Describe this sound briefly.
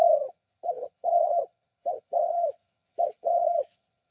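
Spotted dove cooing over and over: short low coos coming mostly in pairs and threes.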